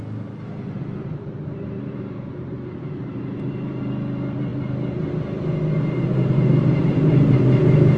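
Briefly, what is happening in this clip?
Jaguar XKR-S GT3 race car's 5.0-litre V8 running at low, fairly even revs as the car approaches, growing steadily louder.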